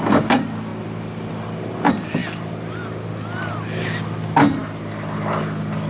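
A steady low hum like an idling engine, with a few sharp metallic knocks, twice early on and twice more later.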